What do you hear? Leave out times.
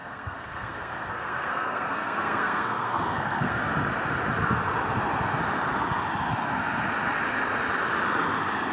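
Road-vehicle noise with an engine note that rises and falls in slow sweeps.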